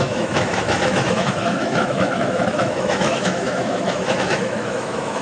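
Handheld gas torch burning with a steady hiss as its flame is played over wet acrylic pour paint.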